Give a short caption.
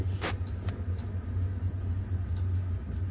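Steady low rumble of street traffic.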